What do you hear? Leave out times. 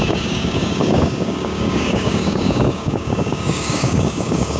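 A vehicle's engine running steadily on the move, a steady hum over a rough, fluttering rumble.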